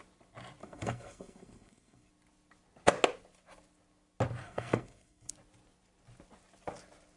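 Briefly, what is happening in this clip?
Plastic gauge-cluster housing and lens being handled and fitted together on a wooden bench: scattered clicks and knocks with soft scraping between, and three sharp louder clicks.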